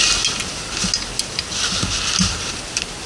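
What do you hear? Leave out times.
Nylon rustling and crinkling as gear is stuffed into an Osprey Volt 75 backpack and its straps and buckles are worked.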